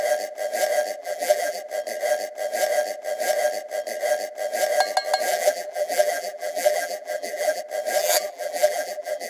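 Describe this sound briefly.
Tin can guiro: a ribbed metal food can scraped along its ridges in steady, repeated rasping strokes, with a ringing metallic tone.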